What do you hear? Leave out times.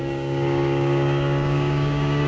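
Speedboat engine running hard while towing an inflatable ride tube at speed.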